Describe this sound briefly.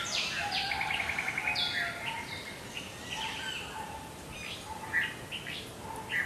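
Many birds chirping and singing over one another in a morning bird chorus, with a thin steady note repeating through much of it.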